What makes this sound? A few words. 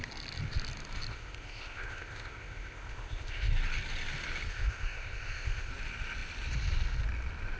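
skis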